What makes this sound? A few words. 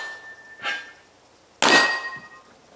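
pistol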